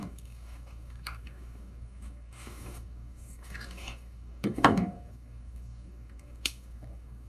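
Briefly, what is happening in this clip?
A wooden board being handled and shifted on a table saw.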